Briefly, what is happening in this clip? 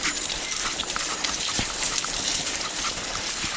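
B'Twin 520 mountain bike riding along wet, muddy woodland singletrack: tyres rolling over the dirt, with a steady stream of small clicks and rattles from the bike over the bumps.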